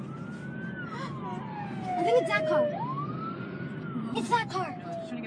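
A siren-like wail that rises and then slowly falls in pitch, twice, over the steady road noise of a car cabin. Brief voices come in around the middle and near the end.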